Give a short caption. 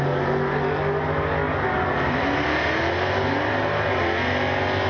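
Drag-racing cars' engines revving and accelerating hard off the line, loud throughout, the pitch sweeping up and falling back again and again.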